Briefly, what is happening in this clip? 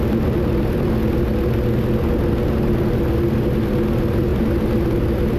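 Yak-52TW's nine-cylinder M-14P radial engine and propeller running steadily in cruise flight, an even drone with no change in pitch.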